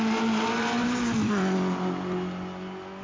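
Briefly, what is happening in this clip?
Rally cars taking a gravel corner one after another, four passes with abrupt changes between them.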